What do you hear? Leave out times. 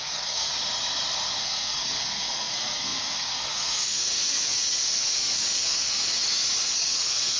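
Sandblaster blasting abrasive at the bed of an antique wood lathe.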